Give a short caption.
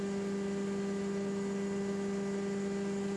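1974 Wayne wood chipper running at full speed, giving a loud, steady hum.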